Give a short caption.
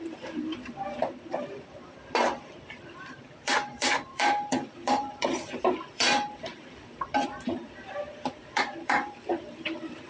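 A spatula stirring kangkong (water spinach) in a metal wok, knocking against the pan in a string of irregular sharp clacks, several of which leave the wok ringing briefly.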